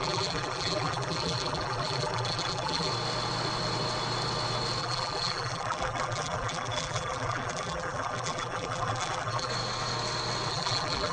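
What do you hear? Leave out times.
Metal lathe running steadily with its chuck spinning while a boring bar plunge-cuts the bore of a heat-treated 4140 steel workpiece.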